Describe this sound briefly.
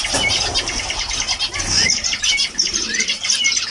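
A flock of zebra finches calling continuously with short, high chirps while feeding, over a low cooing call repeated again and again in the background. A few low thumps.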